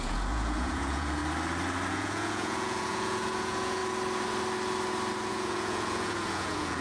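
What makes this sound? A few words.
truck engine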